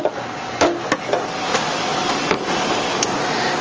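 A few sharp clicks and knocks, about four in four seconds, from a glass cup and a steel milk pitcher being handled on a café counter, over a steady background hum.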